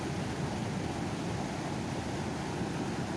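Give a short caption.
Water spilling over a dam's overflow, a steady rushing of falling water.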